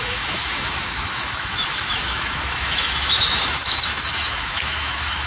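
Wind buffeting the microphone with a low rumble that swells near the end, small birds chirping high and thin in the middle, and a few sharp clicks.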